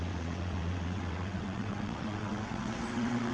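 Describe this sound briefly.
Road traffic passing.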